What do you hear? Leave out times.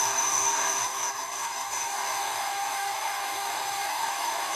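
Metal lathe running while a boring bar takes a cut inside the bore of an ER32 collet chuck body. It gives a steady hum.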